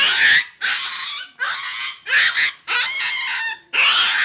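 Puppy screaming in fear of a monkey: a run of about six loud, high-pitched shrieks, each under a second long, with short gaps between them.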